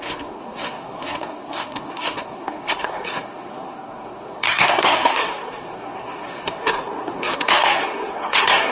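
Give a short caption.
Footsteps in snow and scattered light knocks as disc golf discs are putted and picked up.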